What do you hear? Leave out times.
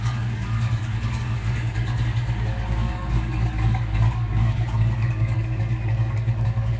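1969 Dodge Coronet Super Bee's V8 idling steadily.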